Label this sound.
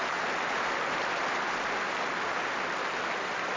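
audience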